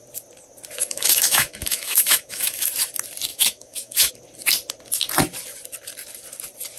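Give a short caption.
Glossy slime squeezed and kneaded by hand: irregular sticky clicks, crackles and pops as it is pressed and pulled, with two short quieter pauses between handlings.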